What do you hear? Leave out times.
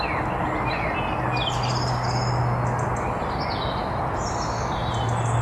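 Small birds chirping and singing in short calls and trills over a steady outdoor background hiss, with a low hum that comes and goes.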